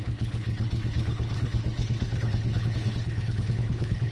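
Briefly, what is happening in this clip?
Motorcycle engine running loudly close to the microphone, turning the rear wheel on its freshly shortened and tensioned chain.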